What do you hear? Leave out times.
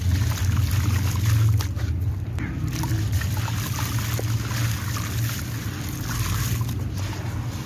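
Hands sloshing and squeezing wet sand-cement chunks in a basin of muddy water, with splashing, trickling and gritty crumbs crumbling and dropping into the water.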